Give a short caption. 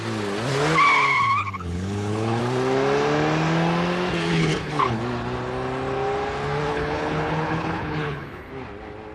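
Small sports car driven hard, its engine revving up and down.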